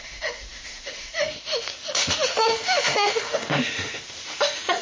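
A young girl giggling and laughing excitedly in short bursts, with a few light knocks in between.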